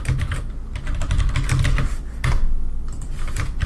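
Typing on a computer keyboard: a run of quick, uneven key clicks, with one louder keystroke about two and a half seconds in.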